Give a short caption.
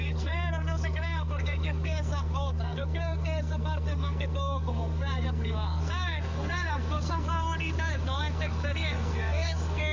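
Steady low drone of a small plane's engine and propeller, heard inside the cabin in flight, with a man's voice over it throughout.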